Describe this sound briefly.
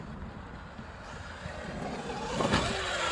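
Traxxas UDR RC truck on a 6S battery, its electric motor whining up and down in about four bursts of throttle, with tyres scrabbling on stony ground, as it is driven at a mound to jump.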